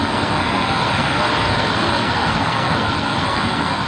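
Strong wind blowing hard, heard as a faint, steady rushing with no distinct gusts or knocks.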